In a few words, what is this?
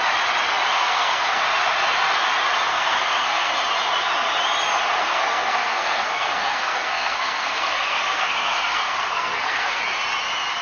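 audience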